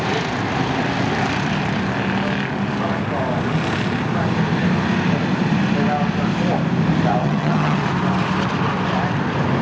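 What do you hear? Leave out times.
A field of Pure Stock race cars running together around a short oval, their engines making a steady, dense drone that rises and falls a little as the pack goes round.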